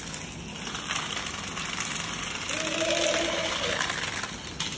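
Small battery-powered toy car whirring as it runs along a plastic track, with a couple of sharp clicks as it travels. A brief low hum rises above it about three seconds in.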